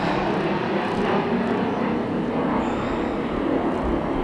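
Steady jet noise from a Grumman F-14 Tomcat flying past in an airshow display.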